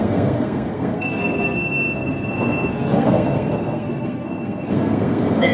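London Underground train running, the dense rumble of the moving carriage heard from inside. A steady high-pitched whine comes in about a second in and holds for about four seconds before fading.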